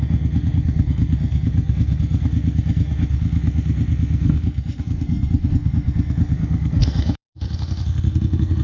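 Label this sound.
motorcycle engine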